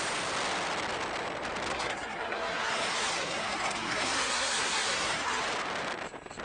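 Wind rushing over the microphone of a small camera riding on a radio-controlled plane in flight, a steady loud buffeting, briefly quieter near the end.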